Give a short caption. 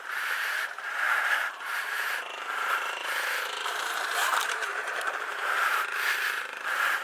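Sur-Ron Light Bee electric dirt bike ridden over rough dirt: a steady high whine from the motor and chain drive, broken by frequent short knocks and scrapes.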